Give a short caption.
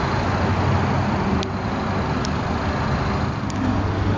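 Steady rumble of road traffic outdoors.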